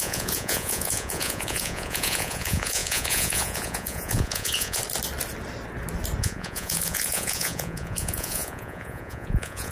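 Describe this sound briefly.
Clear plastic cellophane sleeves crinkling in irregular bursts as photo prints are slid out and handled.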